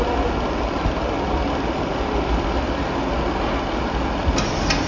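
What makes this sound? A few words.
plastic bottle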